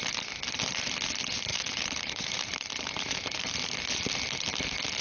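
Wood fire crackling in a metal fire pit: a dense, irregular run of sharp pops and snaps over a steady hiss.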